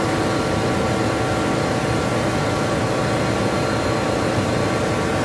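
Steady hum of running shipboard machinery, the air-conditioning compressor among it: an even hiss with several steady tones.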